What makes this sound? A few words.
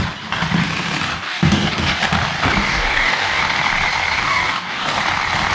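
RC car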